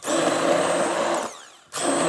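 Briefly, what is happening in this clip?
1200 W electric immersion (stick) blender running through a thick mix of roasted vegetables and broth as it purees them into soup. It runs in repeated bursts with short stops between them.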